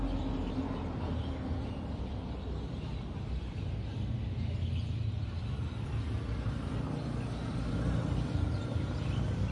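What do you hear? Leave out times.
Outdoor ambience: birds chirping throughout over a steady low background rumble.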